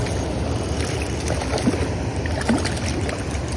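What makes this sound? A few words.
fish splash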